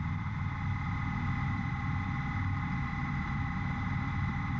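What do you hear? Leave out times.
Rotax 912 flat-four aircraft engine and propeller of a Rans S7S running steadily with air rushing past, through a landing.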